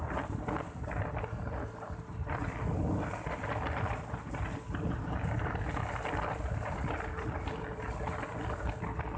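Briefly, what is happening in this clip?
Wind rumbling over the microphone on a moving Yamaha Mio Sporty scooter, with the scooter's engine running steadily underneath.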